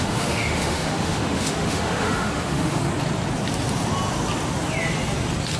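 Steady outdoor background noise, low and even, with a few faint, short, falling high chirps and scattered sharp clicks.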